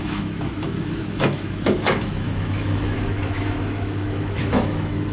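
Elevator car's glass doors sliding shut, with a few sharp clicks about two seconds in and another knock near the end, over a steady low hum.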